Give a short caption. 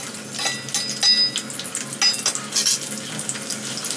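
Gas burner hissing steadily under an iron kadai of heating oil.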